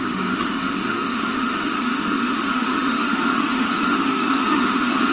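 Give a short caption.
Steady hiss with a low hum underneath, even throughout, like static or tape noise.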